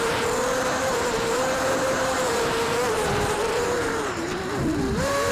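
FPV quadcopter's brushless motors and propellers whining, heard from the onboard camera over a rush of air. The pitch holds fairly steady, sags and wobbles about four seconds in, then jumps back up as the throttle is opened again.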